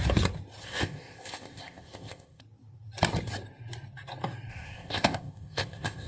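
Small cardboard Funko Mystery Minis blind box being handled and turned over in the hands: a few light taps, clicks and cardboard scrapes, over a faint low hum.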